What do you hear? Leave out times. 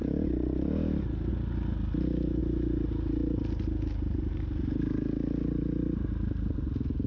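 KTM 500 enduro bike's single-cylinder four-stroke engine running while being ridden.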